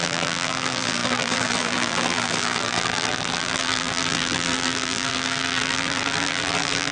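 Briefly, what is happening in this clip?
Powered parachute's engine and propeller running.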